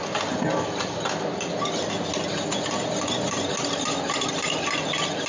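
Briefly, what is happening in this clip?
Steel spoon stirring in a small steel bowl, dissolving citric acid crystals (tatri) in water.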